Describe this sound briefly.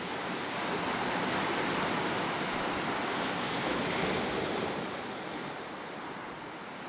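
Surf breaking and washing up a sandy beach.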